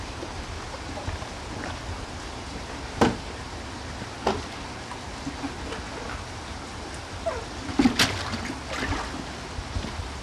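Water splashing and sloshing in a portable fish tank as koi are netted and a plastic tub is dipped into the water: sharp splashes about three seconds in and again at four and a half, and a louder cluster around eight seconds. A steady rush of running water goes on underneath.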